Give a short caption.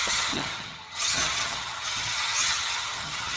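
Team Durango DEX410 V5, a 1/10-scale four-wheel-drive electric RC buggy, driving on a dirt track: a steady high whine and hiss from its motor, drivetrain and tyres, broken by a few sharp knocks.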